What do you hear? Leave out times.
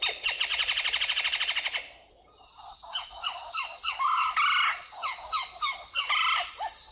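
Red-bellied woodpecker calls.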